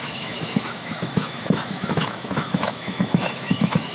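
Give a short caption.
Hoofbeats of a horse cantering on a sand arena.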